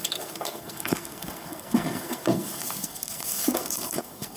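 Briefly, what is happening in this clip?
Gloved hands rustling and scraping against the engine while threading a new coolant temperature sensor into the block.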